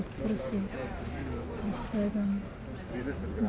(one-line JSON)
{"title": "cafe cafetino, old town, Ljubljana - street flow, reading poem by Pier Paolo Pasolini", "date": "2015-05-19 17:27:00", "description": "wednesday afternoon, sitting outside, drinking espresso, reading poem Pošast ali Metulj? (Mostru o pavea?) by Pier Paolo Pasolini", "latitude": "46.05", "longitude": "14.51", "altitude": "312", "timezone": "Europe/Ljubljana"}